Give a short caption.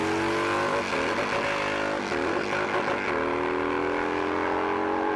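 Drag racing car engines at high revs.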